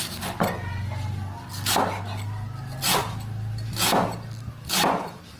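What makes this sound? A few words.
knife chopping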